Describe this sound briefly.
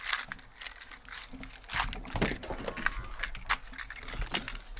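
Clicks, knocks and rustling of a pickup truck's driver door being opened and someone climbing into the cab, with a light jangle of keys.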